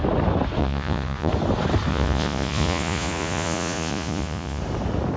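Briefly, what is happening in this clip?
Twin-engine jet airliner passing low overhead on its landing approach.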